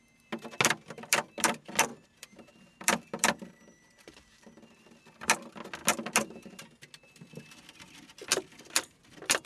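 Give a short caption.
Tool work.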